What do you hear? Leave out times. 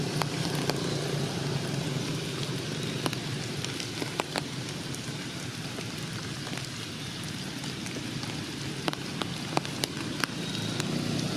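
Steady rain falling on forest leaves, with scattered sharp drips.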